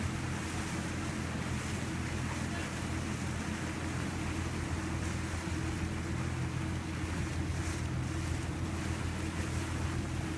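Motorboat engine running steadily at towing speed, with the rush of wake water and wind buffeting the microphone.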